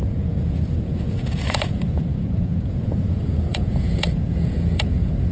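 Steady low rumble, with a quick double click about one and a half seconds in and three single sharp clicks later on.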